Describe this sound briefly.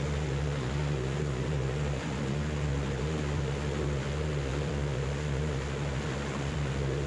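Steady low hum of a tour boat's engine, heard on board while cruising, over an even rush of wind and water noise.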